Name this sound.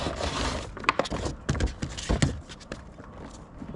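fishing reel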